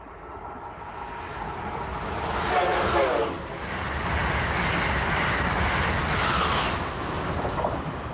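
Amtrak Acela high-speed trainset passing through the station at speed: a rising rush of wheels on rail as it approaches, a short horn blast about three seconds in, then a loud steady roar of the cars going by. The sound cuts off abruptly near the end.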